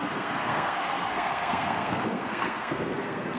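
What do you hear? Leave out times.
Twin-engine business jet taking off, its engines a steady loud roar.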